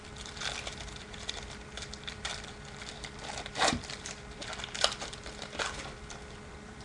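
Baseball trading cards being handled and flipped through by hand: light rustling and small clicks, with a few sharper snaps about three and a half, four and a half and five and a half seconds in, over a faint steady hum.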